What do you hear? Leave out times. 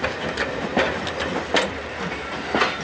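Train running along the track, its wheels clicking irregularly over rail joints above a steady rumble.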